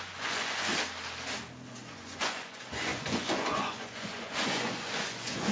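Unpacking a large cardboard delivery box: crumpled packing paper rustling and cardboard boxes scraping and knocking against each other as items are lifted out, in a string of irregular bursts.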